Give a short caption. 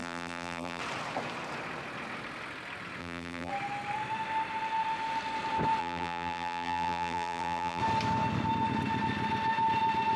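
Ty2 steam locomotive approaching with its train.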